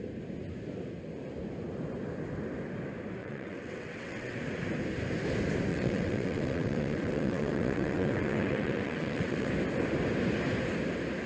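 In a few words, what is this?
wind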